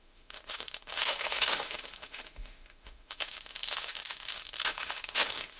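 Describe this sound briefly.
Foil wrappers of 2016 Panini Prizm Football jumbo card packs crinkling and tearing as they are ripped open by hand.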